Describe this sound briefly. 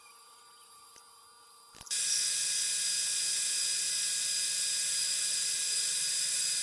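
Metal lathe running while a cutting tool turns a metal hammer head: a steady machine hum with a high-pitched cutting hiss, changing abruptly several times.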